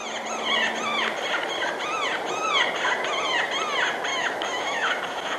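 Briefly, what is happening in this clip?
A chorus of coyote-style yips and howls.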